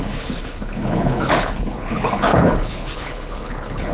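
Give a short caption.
Power steering fluid trickling and splashing from two disconnected hoses into a plastic tub, swelling several times as the front wheels are turned to pump the last fluid out of the steering system.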